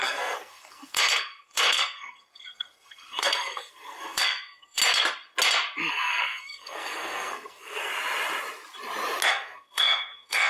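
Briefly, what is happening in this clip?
Hand hammer striking hot steel on an anvil, driving a drift through the eye of a forged broad axe. The blows come in quick runs with short pauses, each with a bright metallic ring.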